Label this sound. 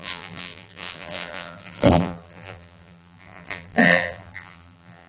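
water bottle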